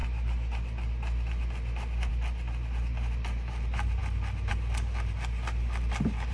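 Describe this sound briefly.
Fan brush dabbing and stroking paint onto a stretched canvas in many quick, irregular strokes, over a steady low hum.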